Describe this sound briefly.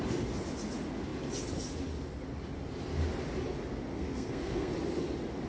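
Freight train of enclosed autorack cars rolling past at speed, with a steady rumble of steel wheels on the rails and clickety-clack over the rail joints.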